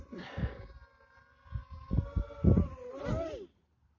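DJI Tello mini drone's propellers whirring close by, the pitch wavering up and down, with several low thumps of handling. It stops suddenly near the end as the drone settles on a palm.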